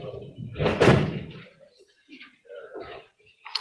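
A single thump about a second in, fading out briefly, followed by faint scattered sounds.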